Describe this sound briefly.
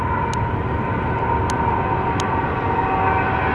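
Union Pacific diesel-electric freight locomotives, three units leading a stacked intermodal train, running with a steady engine drone.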